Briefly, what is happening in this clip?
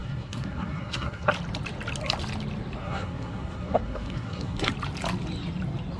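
Water splashing and sloshing as hands wash tomatoes and chilies in a stainless-steel bowl of water, with scattered small splashes over a steady low hum.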